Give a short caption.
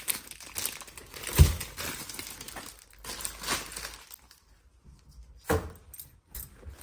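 Thin plastic produce bags crinkling and rustling as groceries are lifted out of a cloth tote bag, with a few sharp knocks as items are set down on the counter.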